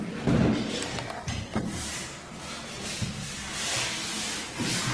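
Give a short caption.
Solid wood parquet boards pushed into adhesive and knocked into place on a plywood subfloor.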